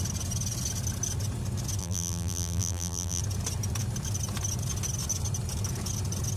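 Cessna Turbo 210's turbocharged six-cylinder engine and propeller running at low taxi power, heard inside the cabin, with a steady high whine over the deep drone.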